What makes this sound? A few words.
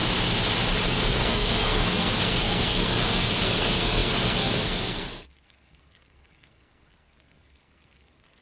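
sailboat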